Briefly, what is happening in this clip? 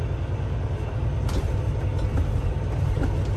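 Semi-truck's diesel engine running as the truck rolls slowly, a steady low rumble heard from inside the cab, with a couple of light knocks.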